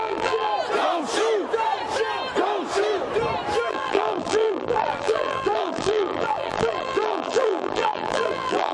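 Crowd of marching protesters chanting loudly in unison: a rhythmic shouted chant of about two beats a second, repeated over and over.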